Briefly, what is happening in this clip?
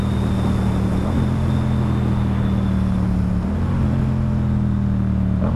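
Yamaha MT-07's 689 cc parallel-twin engine under way, its pitch climbing as it pulls through the gears several times and dropping back at each shift.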